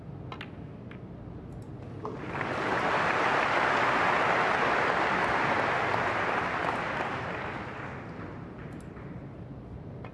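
Snooker balls clicking as a shot is played, then audience applause for a potted black that rises suddenly, holds for about five seconds and fades away. Another sharp ball click comes near the end.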